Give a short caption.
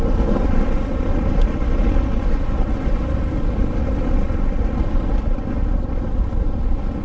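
Motorcycle engine running at a steady cruising speed on an open highway, an even, unchanging drone with wind and road rumble underneath.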